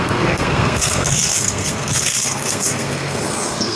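Papery outer skin being peeled off a red onion: crackling rustles in three short spells, then a single knock of a knife on a plastic cutting board near the end.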